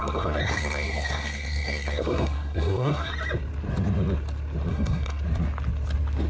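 A horse whinnies, a wavering high call lasting about three seconds, followed by its hooves stepping on gravel.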